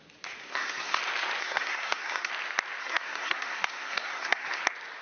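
Audience applauding, starting about half a second in, with a few louder individual claps standing out from the steady clapping.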